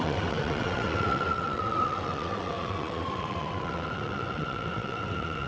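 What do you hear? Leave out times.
Bombardier R179 subway train pulling into an underground station: a rumble that builds as it approaches, a falling whine as it slows along the platform.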